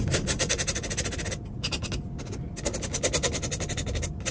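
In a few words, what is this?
wood abrading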